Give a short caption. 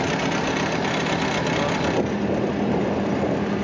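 Engine of a sewer jetter truck running steadily.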